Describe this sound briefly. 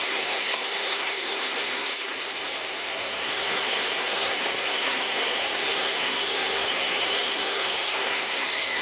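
Benchtop table saw running steadily while thin cedar strips are ripped to a 60-degree bevel, a continuous motor-and-blade noise with a faint steady hum through it.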